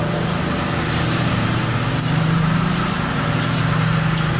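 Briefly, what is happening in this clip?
Light metallic clicks and scrapes as a small tool works against the coiled metal cooling tube from an outboard's vapor separator tank.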